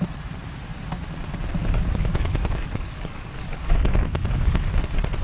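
Low rumble with dense, irregular crackling, swelling about one and a half seconds in and again about three and a half seconds in, typical of wind buffeting an outdoor microphone.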